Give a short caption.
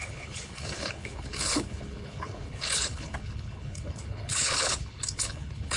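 A person eating rice noodles with spicy papaya salad by hand: wet mouth noises of slurping and chewing.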